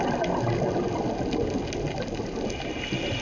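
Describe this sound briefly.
Underwater sound through a GoPro housing.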